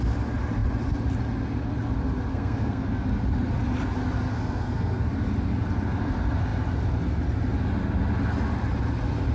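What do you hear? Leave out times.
A large motor yacht's engines running with a steady low hum, under a constant wash of wind and water noise.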